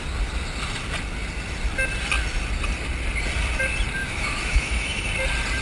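Wind rumbling on the microphone over a faint outdoor background, with a few short, faint high blips.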